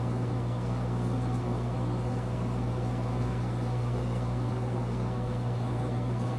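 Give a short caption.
Steady low hum of saltwater reef tank equipment running, the pumps and water circulation.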